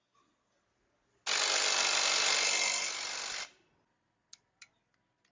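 Impact wrench hammering for about two seconds, running down the nut that holds the magneto flywheel rotor on the motorcycle engine's crankshaft. A couple of light clicks follow.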